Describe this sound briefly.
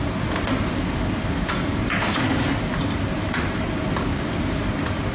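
Hennopack MS207CR automatic turntable pallet stretch wrapper running with a steady machine drone, with scattered clicks and knocks.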